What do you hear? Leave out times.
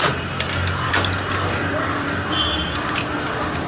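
A few sharp plastic clicks and knocks.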